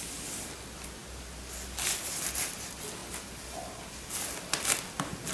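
Bubble wrap and plastic packing around a doll rustling and crinkling as hands handle it, in short bursts about one and a half seconds in and again near the end.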